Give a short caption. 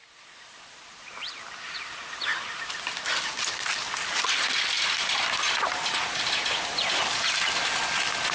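A pack of coyotes yipping and howling, faint and irregular.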